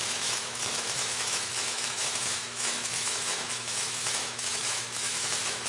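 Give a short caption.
Stick (SMAW) welding arc crackling and sputtering steadily as a 1/8-inch electrode burns along a small lap joint.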